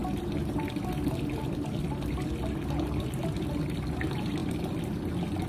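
Water steadily pouring and splashing from a bamboo spout in a garden water feature.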